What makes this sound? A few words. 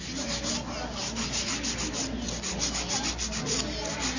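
nail file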